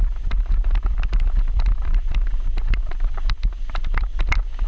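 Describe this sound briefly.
Heavy wind buffeting on a bike-mounted action camera's microphone while a mountain bike rides along a dirt road, with frequent sharp knocks and rattles as the bike jolts over the rough surface.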